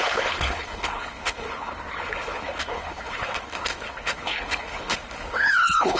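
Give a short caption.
Splashing and sloshing as Labrador puppies wade in and out of shallow water at the bank.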